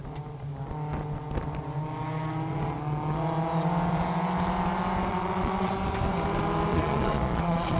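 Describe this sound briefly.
Mazda MX-5 Cup race car's four-cylinder engine heard from inside the cockpit at racing speed.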